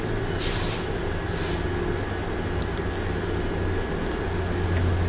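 A steady low rumble of background noise that swells near the end, with two short hisses about half a second in and a few faint clicks around the middle.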